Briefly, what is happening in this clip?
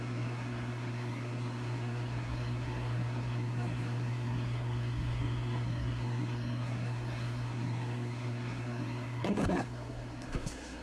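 A steady low hum with a few fainter higher tones.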